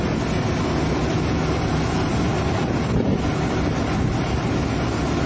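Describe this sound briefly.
Steady, loud rumble of a fishing trawler's engine and deck machinery, with wind on the microphone.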